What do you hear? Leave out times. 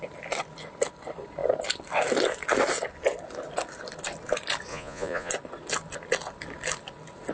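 Mukbang eating sounds: biting and chewing braised pork knuckle, with many short, irregular mouth smacks and clicks throughout.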